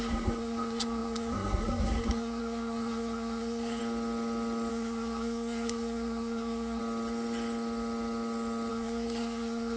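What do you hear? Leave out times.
Steady electrical hum with several even overtones, unchanging throughout.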